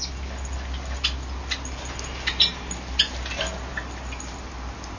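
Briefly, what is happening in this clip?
Small metal bells on a bird's swing giving short, scattered tinkles as a Java sparrow shakes and preens its feathers on the swing, over a steady low hum.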